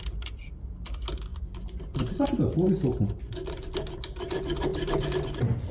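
Irregular metallic clicks and knocks of a rusty car exhaust being pushed and rocked sideways by hand, with a faint voice mumbling in the second half.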